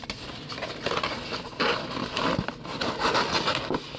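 Hands handling a cardboard trading-card hobby box and its lid: irregular rustling and scraping of cardboard and paper, with a couple of sharp taps.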